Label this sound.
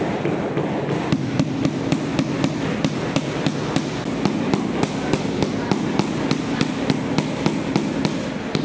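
rubber mallet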